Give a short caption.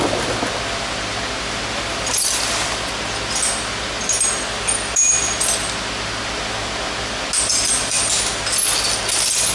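Metal hand tools clinking: sockets and a ratchet being picked up, fitted and worked in short bursts of sharp clicks and clinks, with pauses between, over a steady low hum.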